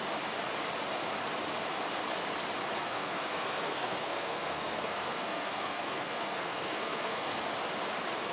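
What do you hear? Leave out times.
Flowing water rushing steadily, with no change in level.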